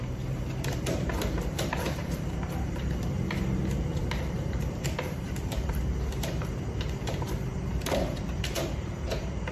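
Scattered, irregular light clicks and taps over a steady low hum, with one sharper knock about three-quarters of the way through.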